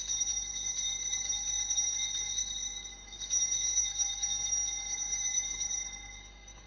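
Altar bells, a cluster of small hand bells, shaken in two bright ringing bursts that each fade away. They mark the elevation of the chalice at the consecration.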